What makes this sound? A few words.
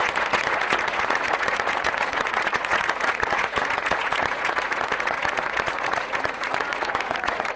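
crowd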